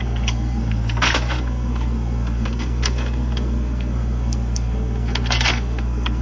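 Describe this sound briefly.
CAT 304CR mini excavator's diesel engine running steadily, with clattering and knocking as its bucket and thumb grab and drag branches.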